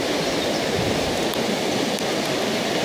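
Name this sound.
ambience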